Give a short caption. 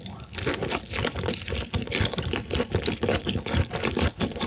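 Close-miked chewing of a horse mackerel nigiri, raw fish over rice, making a fast, unbroken run of small mouth clicks and smacks.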